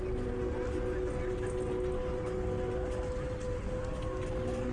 Viña del Mar, Valparaíso, Chile - Tsonami sound performance at laguna Sausalito
Viña del Mar, laguna Sausalito, sound performance for 16 instruments on pedal boats, by Carrera de Música UV and Tsonami artists
(Sony PCM D50, DPA4060)